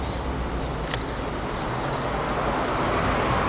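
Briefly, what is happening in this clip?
Cutaway single-cylinder engine teaching model running: a steady low mechanical hum with a few light, irregular clicks.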